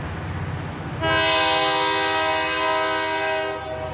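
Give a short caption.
Approaching freight train led by SD40M-2 and SD40-2 diesel locomotives, their EMD 16-cylinder two-stroke engines rumbling.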